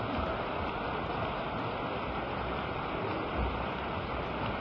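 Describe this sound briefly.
Large audience applauding, a steady unbroken round of clapping.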